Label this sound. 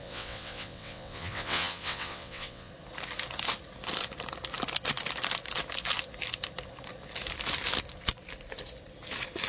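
plastic packet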